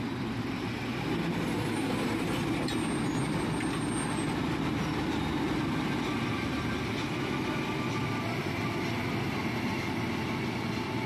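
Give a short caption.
SANY SY225 excavator's diesel engine running steadily as it digs and dumps soil.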